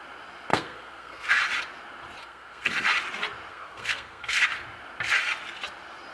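Steel Venetian plaster trowel scraping wet Grasello lime plaster across a sample board in about six short, separate strokes.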